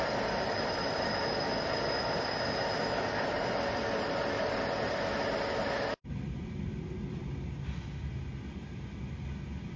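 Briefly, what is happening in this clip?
A quick series of about eight sharp taps over a steady hum.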